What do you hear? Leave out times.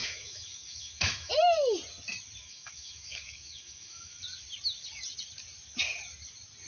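Steel axe chopping into a hard, unseasoned log on the ground.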